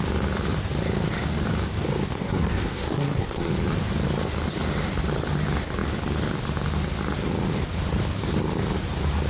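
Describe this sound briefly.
Domestic tabby cat purring continuously while being stroked, a low rumble that swells and eases in stretches. The purr is the sign of a content cat enjoying being petted.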